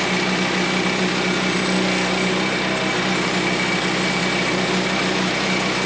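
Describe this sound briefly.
Woodland Mills portable bandsaw mill with its small gas engine running steadily while the band blade cuts along a log. The sound holds the same loudness and pitch throughout.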